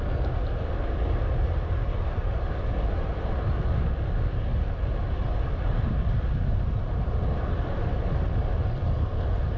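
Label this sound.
wind noise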